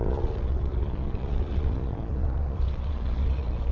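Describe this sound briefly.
Steady low hum of an engine.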